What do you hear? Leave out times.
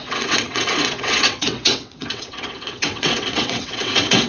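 Three-jaw lathe chuck being wound closed with its chuck key: the scroll turning and the steel jaws sliding in with a rapid, uneven run of metallic clicks and rattles.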